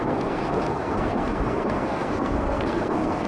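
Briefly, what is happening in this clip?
Distant fireworks booming and rumbling with crackle.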